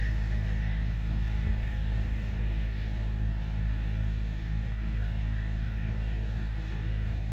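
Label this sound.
rooster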